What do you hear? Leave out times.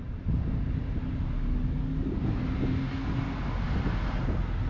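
Low road and engine rumble of a slowly driven car, with wind buffeting the microphone.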